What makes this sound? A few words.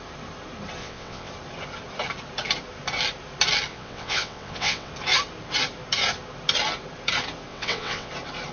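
stirring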